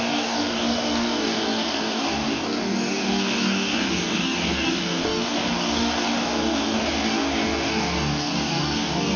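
Corded electric polisher running against a car's painted bumper, a steady motor hum with a high whine that dips briefly in pitch about two and a half seconds in as the pad is pressed harder.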